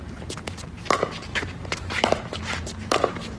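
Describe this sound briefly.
Pickleball paddles hitting a hard plastic ball back and forth in a long rally.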